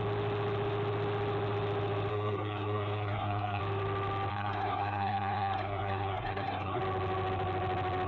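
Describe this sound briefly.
Motor scooter engine running steadily at cruising speed.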